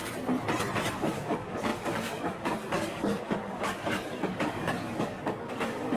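Train clattering along rails: a rapid, uneven clickety-clack of many clicks a second, for the toy locomotive pulling its tank wagon.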